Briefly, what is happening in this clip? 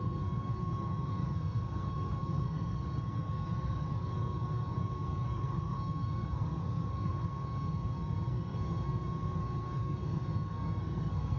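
Boeing 737 MAX 8's CFM LEAP-1B turbofan engines at takeoff thrust, heard from inside the cabin over the wing.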